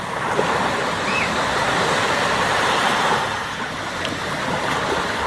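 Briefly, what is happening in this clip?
Small waves breaking and washing up the shore.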